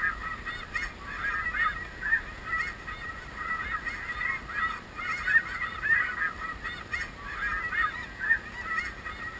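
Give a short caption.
A chorus of many snow geese calling at once: an unbroken chatter of short, overlapping honks.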